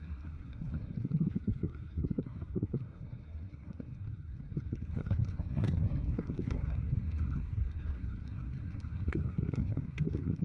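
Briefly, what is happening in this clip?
A boat's engine runs steadily and loudly.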